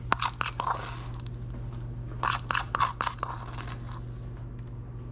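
A metal spoon scraping and clicking as chopped pecans are scooped from a plastic bowl and pressed into pastry shells in a metal mini-muffin tin. The clicks are scattered, with a cluster about two and a half seconds in, over a low steady hum.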